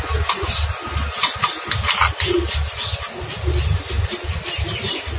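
Thin paintbrush rubbing and scratching as it strokes paint onto a homemade model tractor's metal body: faint, irregular scratchy strokes over a low rumble.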